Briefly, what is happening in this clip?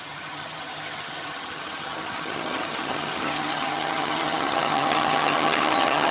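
Freight train with a seven-unit lashup of EMD and GE diesel-electric locomotives approaching and growing steadily louder.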